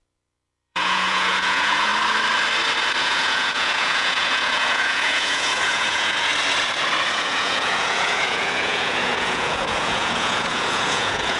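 A vehicle doing a burnout: the engine is held at high revs while the spinning rear tyres squeal and smoke. It starts abruptly about half a second in and carries on steadily.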